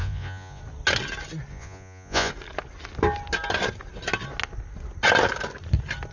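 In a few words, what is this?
digging tool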